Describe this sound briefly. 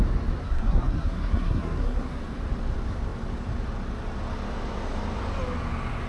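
Car road noise while driving in city traffic.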